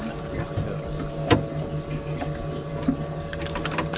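Water lapping and sloshing against a small fishing boat's hull over a steady low hum, with a sharp click about a second in and a quick run of clicks near the end.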